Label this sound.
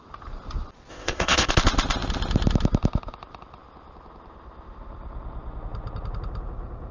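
shotgun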